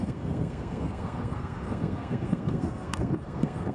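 Outdoor ambience: a fluctuating low rumble, with faint distant voices and one sharp click about three seconds in.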